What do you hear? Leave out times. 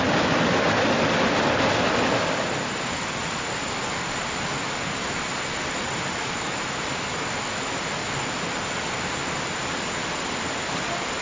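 Shallow rocky river flowing over a small cascade.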